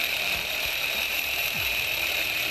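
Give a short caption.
Small model Stirling engine running fast, belt-driving a small DC motor that works as a generator, with a steady mechanical whir.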